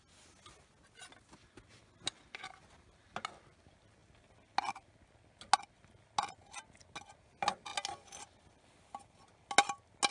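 Metal spoon clinking and scraping against a small camp pan as food is scraped out of it into a cookpot: scattered clinks at first, coming quicker and louder over the last few seconds.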